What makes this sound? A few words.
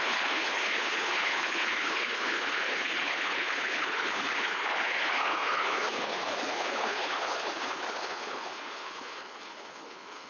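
stream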